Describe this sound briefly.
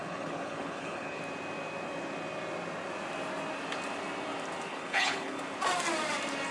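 Feller buncher running steadily while cutting trees, its engine and hydraulics giving a constant drone with several steady whining tones.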